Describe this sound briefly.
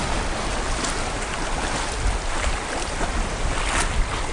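Sea surf washing against shore rocks, a steady rushing noise.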